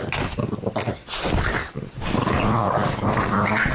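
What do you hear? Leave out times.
Boston terriers scuffling in a dog bed and growling at each other.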